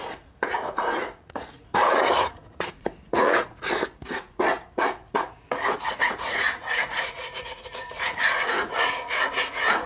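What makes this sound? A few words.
wooden spoon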